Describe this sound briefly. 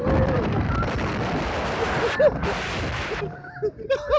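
Wind rushing over the microphone of a moving roller coaster.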